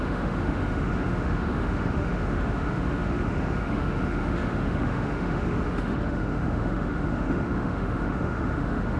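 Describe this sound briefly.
A steady low mechanical drone with a constant hum on top, unchanging throughout.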